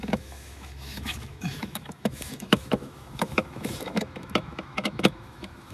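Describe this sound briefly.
A long-shafted hand tool working a screw through an access hole in the plastic dashboard trim.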